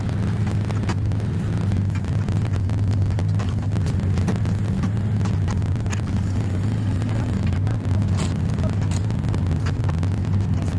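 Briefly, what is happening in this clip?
Mini excavator's diesel engine running steadily as it moves logs, with a few scattered knocks.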